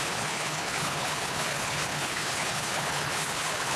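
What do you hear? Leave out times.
A shallow rocky creek running over a small cascade: a steady rush of splashing water, with a few brief sharp ticks.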